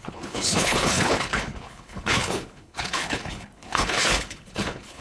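Close-up handling noise from a string-trimmer engine being moved about by hand near the microphone: a series of rough scraping, rustling and clattering bursts.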